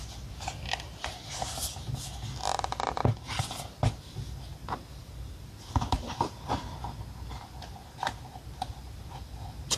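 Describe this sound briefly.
Paper stationery being handled for diary decorating: scraping and rustling of paper and sticker sheets, with many sharp taps and clicks as small items are set down on the desk.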